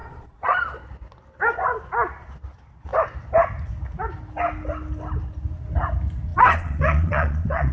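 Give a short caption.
Several dogs barking excitedly at a drone flying low overhead.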